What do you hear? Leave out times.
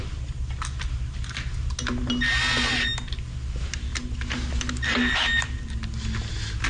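Scattered clicks and metallic clinks of hand tools, a socket on a long extension and bolts being fitted to an engine bracket, with three short metal rattles.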